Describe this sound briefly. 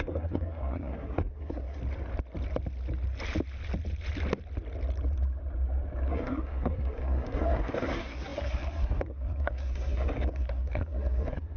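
Water churning and bubbling around a capsized small boat, heard underwater: a low steady rumble throughout.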